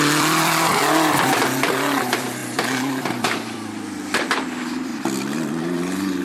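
Off-road racing buggy's engine revving, its pitch dropping and rising again several times as the throttle is worked. A few sharp cracks come through the middle.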